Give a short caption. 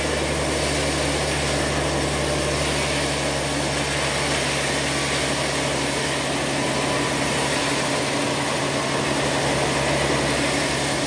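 Band sawmill running steadily while a large timber is fed past the blade: a constant machine hum with a rushing saw noise.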